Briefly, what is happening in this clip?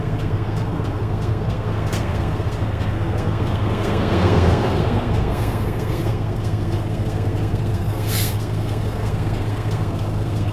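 Isuzu Erga Mio city bus's six-cylinder diesel idling steadily while stopped, heard from inside the cabin.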